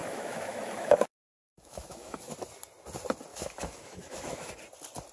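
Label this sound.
river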